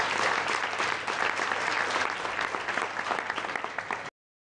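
Audience applauding: a dense patter of many hands clapping in a large hall, cut off suddenly near the end.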